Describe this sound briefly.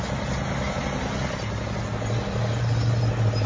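Engine of a small wheeled excavator with outrigger legs running steadily while it works.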